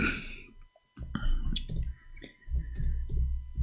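Computer keyboard keystrokes as a search term is typed: irregular sharp clicks with dull low knocks beneath them, starting about a second in.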